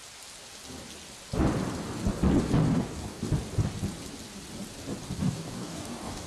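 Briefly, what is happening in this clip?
Rain falling steadily.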